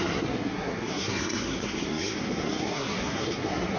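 Several supercross dirt bikes running and revving around the track, their engines blending into a continuous loud drone heard across an indoor stadium, with a public-address voice underneath.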